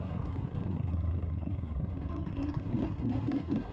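Enduro dirt bike engine running at low speed off-road, with a quick run of rhythmic low pulses over the last second and a half.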